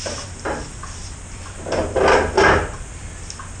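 A heavy wooden bookbinder's cutting block being set down and shifted into place: a few wooden knocks and scrapes, the loudest about two and a half seconds in.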